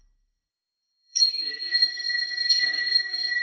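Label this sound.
hand bell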